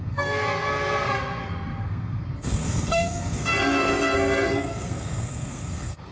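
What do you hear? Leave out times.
Diesel freight locomotive air horns sounding a string of about ten blasts, some long and some short.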